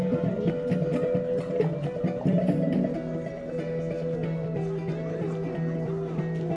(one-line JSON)
{"title": "Görlitzer Park", "date": "2011-09-26 19:10:00", "description": "Great Artist in Gorlitzer Park, playinig a Bouzuki, Kalyuka, Jaw Harp, Microphone and Loop Station. Joining Mr. US aKa Mr. Youth. \"What would you do if you were the Pope?\"", "latitude": "52.50", "longitude": "13.43", "altitude": "36", "timezone": "Europe/Berlin"}